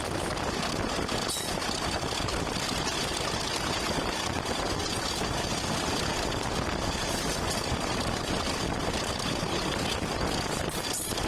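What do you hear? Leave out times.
Class 37 diesel-electric locomotive's English Electric V12 engine working under load, heard from the train just behind it, with a steady high turbocharger whistle.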